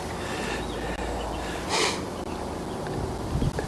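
Low, steady rumble on a handheld phone microphone, with one short breathy hiss, like a sniff, about two seconds in.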